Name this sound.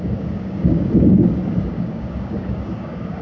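thunder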